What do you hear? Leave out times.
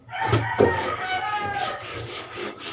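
Hand scrub brush scrubbing wet, soapy clothes in quick, repeated rasping strokes, with a few short pauses.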